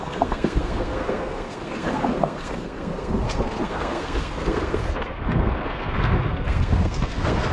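Kayak paddle strokes splashing and water sloshing against a plastic sit-on-top kayak, with wind buffeting the microphone, heavier in the last couple of seconds.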